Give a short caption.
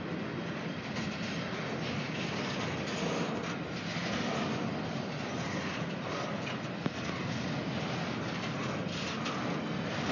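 Double-stack freight cars rolling past, a steady rumble of wheels on rail with scattered sharp clicks.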